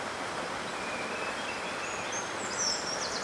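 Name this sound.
wind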